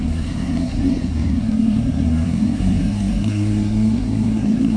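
Porsche 911 GT3 RS flat-six engine running as the car drives slowly past at street speed: a steady low drone with small shifts in pitch.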